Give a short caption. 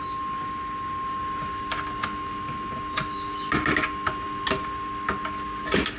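Solid-state guitar amp passing a steady test tone through its speaker while its circuit board is prodded with a wooden chopstick.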